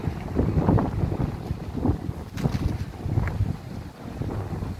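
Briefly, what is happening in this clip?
Wind gusting on the microphone in uneven low rumbles, with cars passing on the road.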